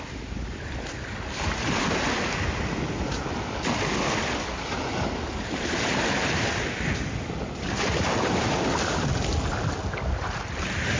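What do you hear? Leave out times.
Small sea waves breaking and washing up a sandy shore.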